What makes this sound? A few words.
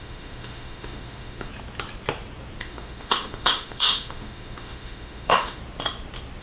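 kitchen clicks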